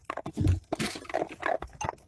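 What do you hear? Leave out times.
A dog biting and gnawing.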